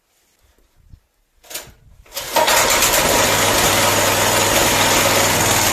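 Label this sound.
band sawmill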